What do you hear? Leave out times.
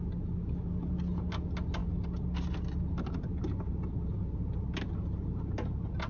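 Scattered sharp clicks and light knocks of plastic interior trim panels being pried and handled, over the steady low hum of the 2019 Nissan Frontier's engine running at idle.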